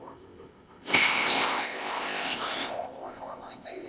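A loud hissing noise burst from the movie trailer, played through the phone's small speaker, starts suddenly about a second in and cuts off nearly two seconds later, followed by faint trailer voices.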